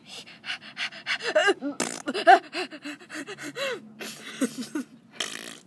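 A young person's voice making mock straining noises: grunts, gasps and breathy huffs in short bursts, with quick rising-and-falling vocal squeaks, voicing a figure straining on the toilet.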